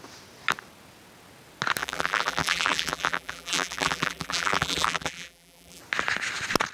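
Shiny plastic packaging bag crinkling and crackling with many sharp clicks, in two long bursts after a few single clicks.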